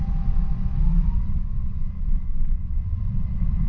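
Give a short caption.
Parker 800 Baltic RIB running at speed: a deep rumble of engine and wind buffeting the microphone.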